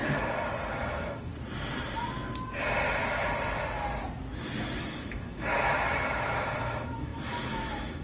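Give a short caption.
A woman breathing deeply and forcefully in a paced breathing exercise.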